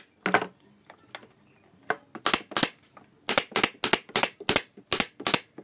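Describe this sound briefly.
Pneumatic nail gun firing nails into pine slats: about sixteen sharp shots, many in quick pairs, in short bursts with brief pauses between them.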